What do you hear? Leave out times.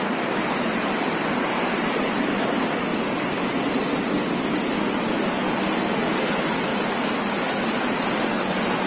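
Steady rushing hiss of water falling down a water-wall fountain.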